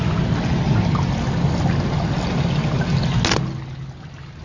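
Water pouring steadily from a water tank's open drain pipe onto concrete as the tank is emptied. A sharp click about three and a half seconds in, after which the sound drops low for about a second before the pouring returns.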